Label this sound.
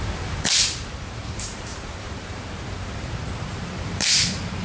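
air rifle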